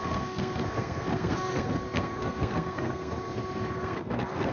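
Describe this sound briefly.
Wind buffeting the microphone and the running noise of a moving road vehicle, filmed through its open window.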